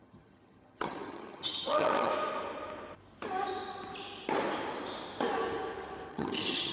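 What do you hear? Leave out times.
Tennis spectators applauding after a point.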